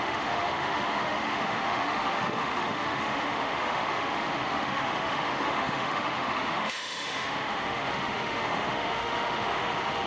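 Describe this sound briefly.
Truck engine running to power the hydraulics of a Petersen Lightning Loader knuckle-boom grapple loader while the boom and clamshell grapple are swung and worked.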